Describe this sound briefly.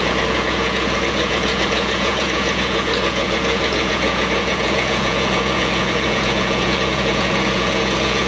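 Engine of a sand-dredging boat running steadily.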